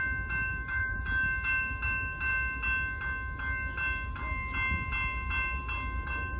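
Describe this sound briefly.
Railroad crossing bell ringing steadily and rapidly over the low rumble of a BNSF rock train's freight cars rolling past.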